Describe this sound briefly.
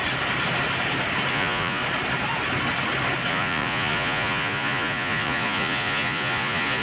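Tractor-powered thresher running steadily at working speed, driven through a PTO shaft by a New Holland 640 tractor's diesel engine: continuous mechanical noise from the machine.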